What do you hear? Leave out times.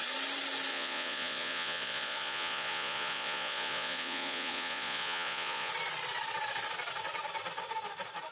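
Electric motor of a Bosch GSH 11E demolition hammer running free with no load, its pitch rising and falling a few times as the motor speed is varied.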